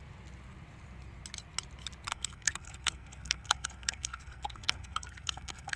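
Metal spoon beating eggs in a glass bowl, clinking rapidly against the glass several times a second, starting about one and a half seconds in.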